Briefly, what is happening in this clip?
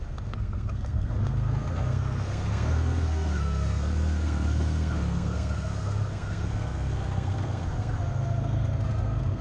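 ATV engine running under way.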